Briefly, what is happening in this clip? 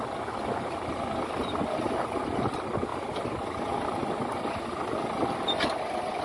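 Swaraj 855 FE tractor's three-cylinder diesel engine running steadily under load as it pulls a mounted plough through dry soil.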